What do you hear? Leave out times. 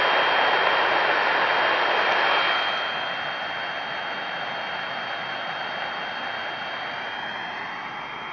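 Shortwave receiver's speaker hissing with band noise on the 8310 kHz sideband channel between amateur transmissions.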